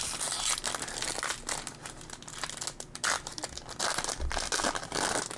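Foil wrapper of a 2021 Bowman baseball card pack crinkling and tearing open at its crimped seal, in irregular rustling bursts that are loudest from about three and a half to five seconds in.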